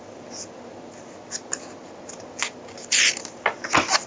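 Paper page of a hardcover picture book being turned by hand. It is mostly quiet at first, then about three seconds in there is a short paper swish followed by a few crisp flicks and taps as the page comes over.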